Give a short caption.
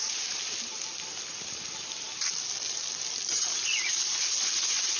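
Sliced onions sizzling in hot mustard oil in a metal kadai over a high gas flame, stirred with a steel spatula that scrapes and knocks against the pan now and then.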